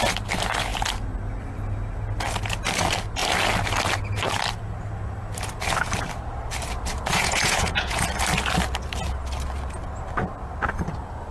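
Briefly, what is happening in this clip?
A chipmunk eating with its head inside a ceramic mug, close to a small microphone: irregular crunching and crackling clicks, some in quick clusters, over a faint low hum.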